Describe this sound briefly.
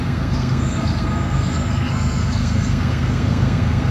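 Two CSX GE Evolution-series diesel locomotives approaching and passing at the head of a freight train of hoppers and tank cars.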